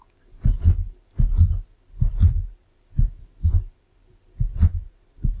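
Computer keyboard and mouse clicks, heard as about seven short dull knocks with gaps between: keys pressed and mouse buttons clicked while extruding vertices one after another.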